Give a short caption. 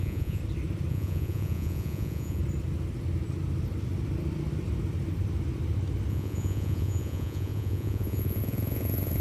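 Idling motorcycle and car engines: a steady low rumble.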